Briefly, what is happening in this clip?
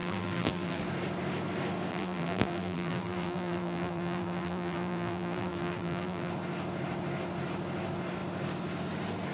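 Whirlpool FSCR90425 front-loading washing machine in its 800 rpm spin, its motor and drum giving a steady, even hum.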